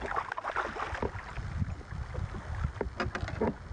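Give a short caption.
Wind buffeting the microphone and water slapping a small boat's hull.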